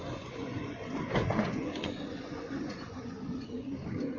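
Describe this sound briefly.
Diesel engine of a JCB 3DX backhoe loader running steadily, with several sharp metallic knocks scattered through it.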